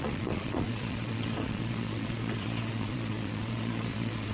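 Long-handled cooking utensils clacking and scraping against a large wok as chopped meat and vegetables are tossed: several sharp knocks in the first second and one more shortly after. Underneath is a steady low machine hum.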